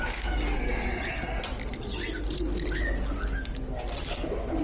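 Caged birds calling in an aviary: low cooing and higher short chirps, with a few sharp clicks.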